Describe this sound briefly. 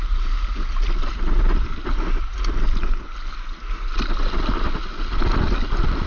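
Sea water splashing and sloshing around a stand-up paddleboard as it is paddled, with wind buffeting the microphone in an uneven rush.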